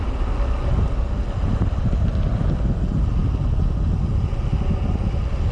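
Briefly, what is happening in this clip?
Wind rumbling on the microphone of a camera riding on a moving bicycle, mixed with tyre and road noise.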